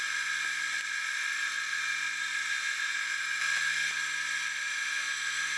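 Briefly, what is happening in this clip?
Small electric grinder running with a steady high whine and a grinding hiss as a steel lathe cutoff tool is held against its thin wheel, grinding down the cutter's seat to take a new brazed carbide tip.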